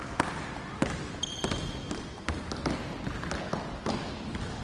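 Basketballs bouncing on a wooden gym floor as players dribble up the court, with irregularly spaced thuds and a brief high squeak about one and a half seconds in.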